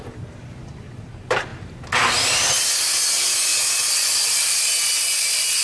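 A knock about one and a half seconds in, then a circular saw starts suddenly about two seconds in and runs at full speed, cutting through a wooden board on a 45-degree mitre.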